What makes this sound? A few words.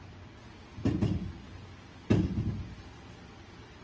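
differential carrier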